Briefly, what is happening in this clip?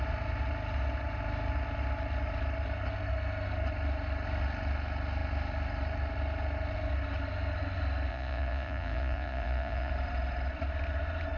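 Motorcycle engine running at a steady cruising speed on the road, with a strong steady low rumble underneath and a steady engine hum, no change in pace.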